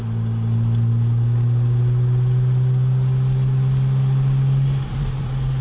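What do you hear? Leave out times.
Cabin sound of a muffler-deleted 2006 BMW Z4 M's S54 straight-six on track. The engine note drops as the driver lifts off from about 70 mph and falls slowly as the car slows.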